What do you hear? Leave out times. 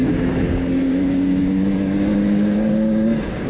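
Two-stroke TPI enduro motorcycle engine under way on a gravel track.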